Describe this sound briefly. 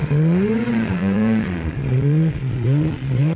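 Mountain snowmobile's two-stroke engine revving up and down again and again as the throttle is worked through deep powder.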